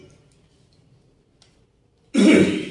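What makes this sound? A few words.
cough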